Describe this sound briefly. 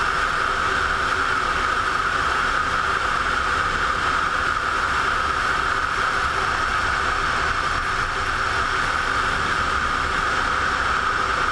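Motorcycle cruising at a steady speed: the engine holds one even note under a loud, constant rush of wind over the helmet-mounted microphone.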